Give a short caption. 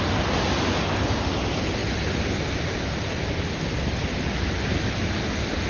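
Waterfall's rushing water, a steady, unbroken hiss.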